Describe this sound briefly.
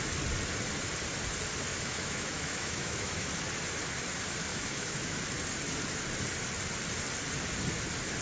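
Heavy rain falling steadily.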